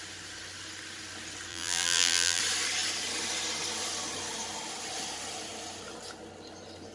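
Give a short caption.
Water poured from a pot into a hot stainless stockpot of sautéed pork bones, onions and tomatoes: a steady sizzle.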